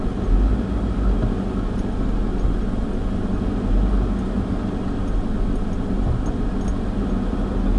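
Steady cabin noise of a car driving at low speed: a low engine hum with the air-conditioning fan running, heard from inside the car.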